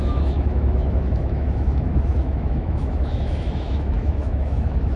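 Outdoor city ambience: a steady low rumble under a constant noisy haze.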